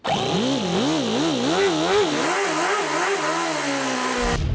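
Toyan FS-L400 miniature four-cylinder glow-plug engine running at high speed, its pitch surging up and down about twice a second as the revs hunt, then falling. A low rumble takes over near the end.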